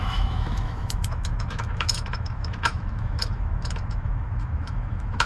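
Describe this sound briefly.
Small metal parts clicking and clinking at irregular intervals as the shifter's mounting bolts and a wrench are handled at the shifter base, over a steady low hum.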